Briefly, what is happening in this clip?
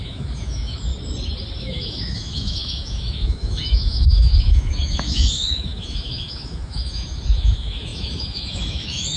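Small songbirds chirping and twittering, many short high calls scattered throughout, faint, over a low rumble.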